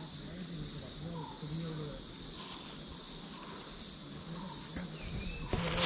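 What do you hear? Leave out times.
A steady, high-pitched chorus of cicadas shrilling continuously.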